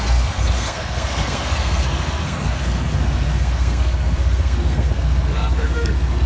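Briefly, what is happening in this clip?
Water rushing and sloshing through a flooded boat cockpit, with wind on the microphone adding a heavy steady low rumble.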